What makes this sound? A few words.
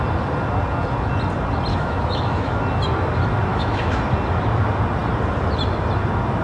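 train horn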